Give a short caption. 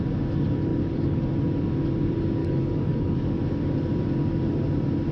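Steady drone of a tractor engine heard from inside the cab while driving alongside a working combine harvester.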